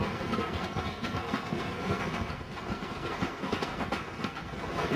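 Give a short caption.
Steam-hauled passenger train running on the rails.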